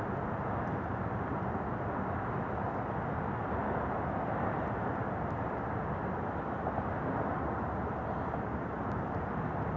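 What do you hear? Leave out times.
Distant Boeing 747-8F freighter's four GEnx-2B67 jet engines at climb power after takeoff, heard from the ground as a steady, even jet noise with no distinct tones and no change in level.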